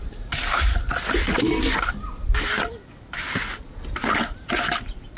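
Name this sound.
cement work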